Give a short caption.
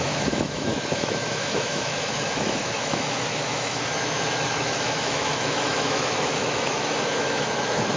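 The rebuilt engine of a 1999 Chevrolet Silverado 1500 idling steadily, heard up close in the open engine bay, with a faint steady whine over the running.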